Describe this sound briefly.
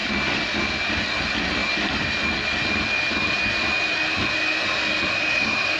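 Electric hand mixer running steadily with a high motor whine, its beaters whipping mascarpone and pistachio cream in a plastic bowl.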